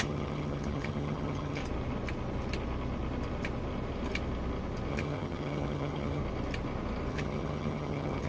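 Mercedes-Benz Actros truck's diesel engine idling steadily in neutral, with light ticks about twice a second, while the automated gearbox fails to engage any gear.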